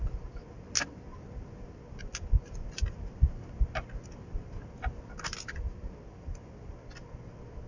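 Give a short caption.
Irregular small clicks and taps of a screwdriver and screws on the plastic housing and keypad circuit board of a landline telephone being reassembled, with a few louder knocks as the parts are handled.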